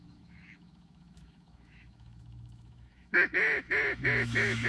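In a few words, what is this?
duck call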